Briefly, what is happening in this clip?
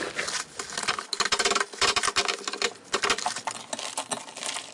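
Hands pressing and squeezing a thick purple crunchy slime, a loud dense run of sharp crackles and squelches.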